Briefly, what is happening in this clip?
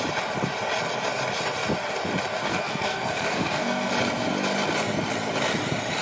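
Wood lathe running steadily with a motor whine, over a dense rough rattle.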